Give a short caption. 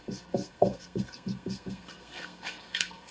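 Dry-erase marker writing on a whiteboard.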